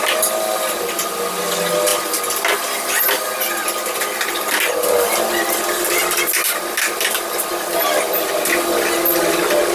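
Plastic clicks and knocks of a car instrument cluster being reassembled by hand, its clear lens and housing pressed and fitted together: an irregular series of sharp clicks over a faint steady hum.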